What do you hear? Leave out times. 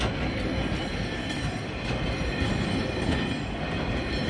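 Empty log wagons of a freight train rolling past at low speed: wheels clattering over the rail joints with a high wheel squeal.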